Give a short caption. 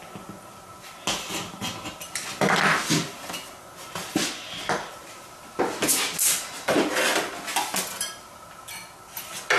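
Thin wood veneer sheets and small hand tools being handled on a workbench: scattered light clicks, taps and rustles.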